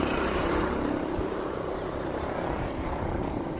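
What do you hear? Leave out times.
Wind rumble on the microphone of a moving bicycle.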